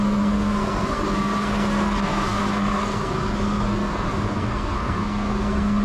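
A steady mechanical hum with a constant low drone and an even hiss above it, unchanging throughout.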